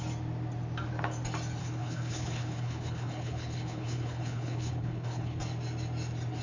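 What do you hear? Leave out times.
Wire whisk scraping round a metal saucepan as sauce is stirred toward a simmer, in long rasping stretches with brief pauses, over a steady low hum.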